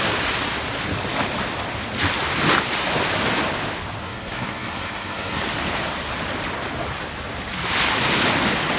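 Small sea waves washing in and out at the shoreline, with wind buffeting the microphone. The wash swells about two seconds in and again near the end.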